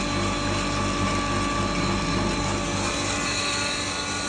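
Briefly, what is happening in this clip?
Double-chamber maize grinder running steadily as it grinds dry corn kernels fed from its hopper, a continuous mechanical hum with steady tones.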